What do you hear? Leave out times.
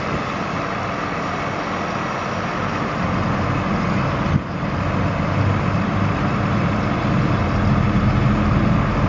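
Truck engine running to power the National N80 hydraulic crane as the boom is lowered and folded down.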